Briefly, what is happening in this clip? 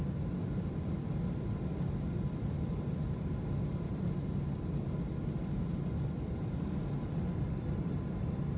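Boeing 777-300ER's GE90-115B turbofan engines heard from inside the cabin at climb power after takeoff: a steady, loud, deep roar with faint steady whining tones above it.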